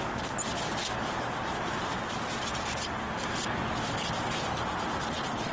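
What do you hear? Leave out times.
Cloth buffing dried glass wax off a glass photographic plate: a steady dry rubbing with a few light clicks. It is the final cleaning of the ambrotype plate.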